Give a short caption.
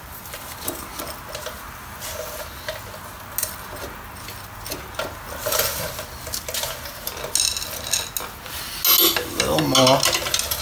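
Metal clinking from a half-inch steel rod being worked through a motorcycle's rear axle.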